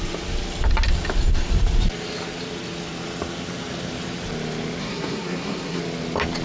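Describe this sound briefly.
Steady drone of a running motor, with a few sharp knocks as wooden blocks are set on a workbench.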